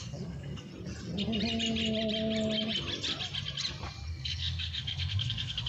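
Birds chirping in two rapid high trills, about a second apart, with a brief low steady tone under the first trill.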